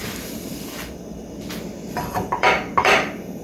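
Kitchen handling sounds: a brief faint rustle, then a quick run of clicks and knocks of dishes or utensils being handled on the counter, the sharpest about two and a half seconds in.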